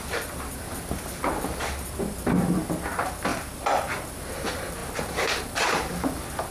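Footsteps on a concrete garage floor with irregular light knocks and clicks from handling. The loudest knock comes about three and a half seconds in.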